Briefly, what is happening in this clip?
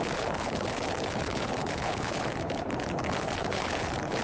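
Steady rush of wind on the microphone of a moving motorcycle, with the Honda Deauville NT650V's V-twin engine running at an even cruising speed underneath.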